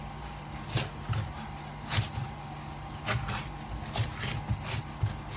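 Hands kneading and patting a lump of soft dough on a countertop: faint, irregular soft pats and rubs, roughly one or two a second, over a steady low hum.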